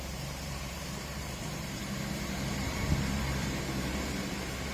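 Steady low hum of a running motor, growing somewhat louder about one and a half to three and a half seconds in, with a brief peak near the middle.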